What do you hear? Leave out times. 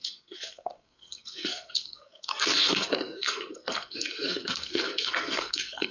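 Close-miked wet chewing, slurping and lip-smacking of a man eating soft cooked camel brain off a spoon, in irregular bursts with short pauses.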